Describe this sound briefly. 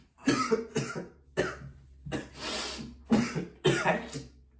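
A man coughing in a long fit of short, repeated coughs.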